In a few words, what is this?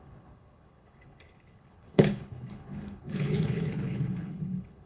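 toy car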